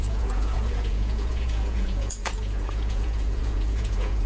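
Scissors snipping a small steel coil spring to length: a sharp metallic double click about halfway through, with a few faint ticks of handling, over a steady low electrical hum.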